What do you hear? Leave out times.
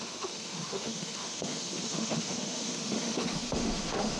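Liv Hail mountain bike riding a dirt singletrack: tyre noise on packed dirt with frequent clicks and knocks as the bike rattles over roots and rocks.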